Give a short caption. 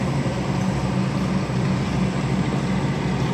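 Steel wire rope tubular stranding machine running: a steady, loud mechanical drone.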